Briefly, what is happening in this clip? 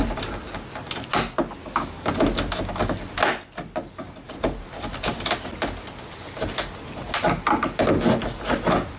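A flathead screwdriver prying and rocking the plastic radiator retaining clips of a BMW E36 M3, making irregular clicks and scrapes of plastic and metal.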